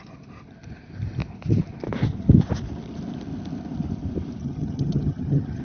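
A dog's paws knocking and scuffing on a wooden jetty and a small boat's deck as it climbs aboard: a few soft thumps about one and a half seconds in, then a quicker run of them near the end.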